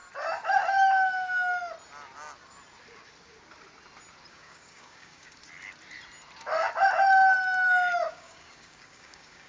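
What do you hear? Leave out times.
Farmyard fowl calling.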